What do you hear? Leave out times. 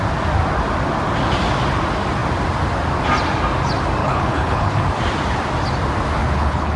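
Steady outdoor noise of road traffic, with a few short bird chirps now and then.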